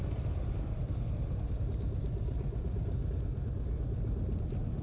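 Single-cylinder motorcycle engine idling steadily: an even, low rumble.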